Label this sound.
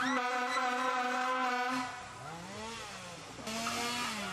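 air horn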